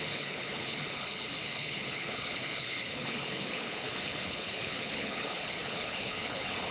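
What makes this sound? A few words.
steam locomotive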